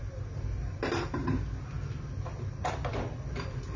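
A kitchen utensil clinking and knocking against cookware several times, in small clusters about a second in and again near three seconds, over a steady low hum.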